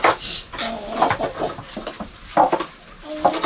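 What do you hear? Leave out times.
Irregular clicks and knocks of small objects being handled.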